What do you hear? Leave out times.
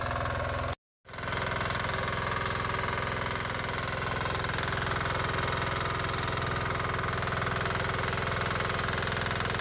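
The 12 hp single-cylinder diesel engine of a Weima BSR 1100 BE walk-behind tiller running steadily under load while its rotary tines till the soil.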